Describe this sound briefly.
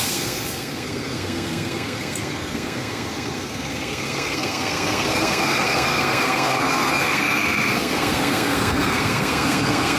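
Busy street traffic.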